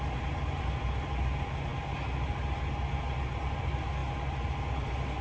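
DAF truck's diesel engine running steadily, a low rumble heard from inside the cab.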